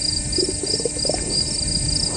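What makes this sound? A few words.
insects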